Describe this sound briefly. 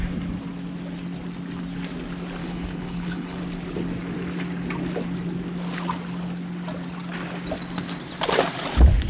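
A bass boat's electric trolling motor hums steadily.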